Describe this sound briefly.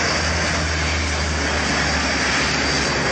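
Steady motor-vehicle noise: an engine running with road traffic sound, loud and continuous.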